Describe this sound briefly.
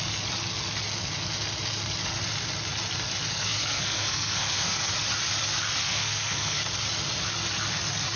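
Beef steak searing in a hot nonstick frying pan.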